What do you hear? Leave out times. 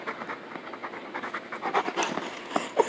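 A puppy and an adult dog play-fighting at close range, panting and mouthing each other, with short clicks and knocks scattered through.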